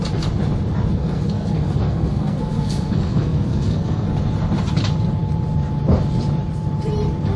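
Steady low rumble of a moving passenger train heard from inside the carriage, with a few sharp knocks and rattles standing out a few times.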